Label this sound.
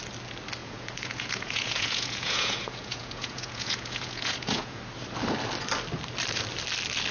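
plastic wrapping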